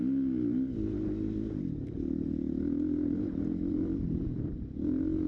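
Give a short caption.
Dirt bike engine heard from on board, revving up and down continually as it is ridden along a rough trail, with several short dips in pitch and level as the throttle is eased.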